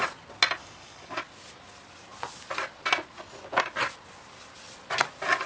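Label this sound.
rolling pin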